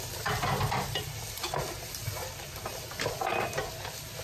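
Sliced carrots with onion and garlic sizzling in hot oil in a pot while being stirred with a spoon: irregular scrapes and knocks of the spoon against the pot over a steady sizzle.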